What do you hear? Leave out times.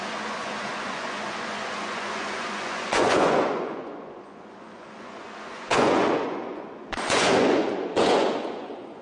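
A steady hiss.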